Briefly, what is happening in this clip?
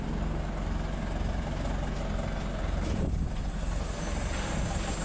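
The concrete mixer pump's engine running steadily.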